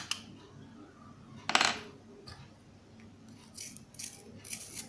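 A few light clicks and a clatter of small hard objects, then a pencil turned in a small handheld plastic sharpener: several short scraping strokes near the end.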